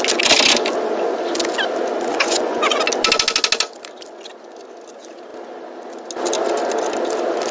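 A mallet knocking a steel winch plate into place inside a Jeep bumper: one loud knock under half a second in, then a quick rattling run of strikes around the middle, over a steady hum.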